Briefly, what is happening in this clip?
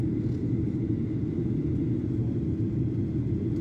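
Steady low rumble of jet engine and airflow noise inside the cabin of a Boeing 737-800 airliner on approach.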